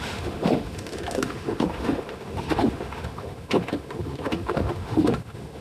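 Irregular knocks and splashes against a small boat, one every second or so, as a fishing net is hauled in by hand over the side.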